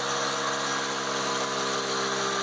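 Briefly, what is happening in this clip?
Small 50cc youth quad's engine held at high, steady revs on the rev limiter during a chained stationary burnout, rear tyres spinning on wet, chain-lubed ground.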